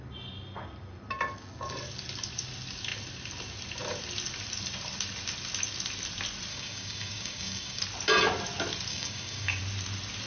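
Chopped onions hit hot oil in a nonstick frying pan and start to sizzle about one and a half seconds in, a steady hiss with small crackles. A single sharp knock sounds about seven and a half seconds in.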